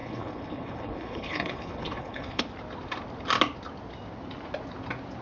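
A collie chewing raw rabbit, its teeth crunching through meat and bone in a string of sharp cracks. The loudest cracks come about two and a half and three and a half seconds in.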